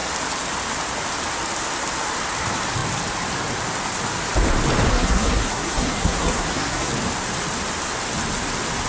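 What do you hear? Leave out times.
Steady rain falling, with rolling thunder.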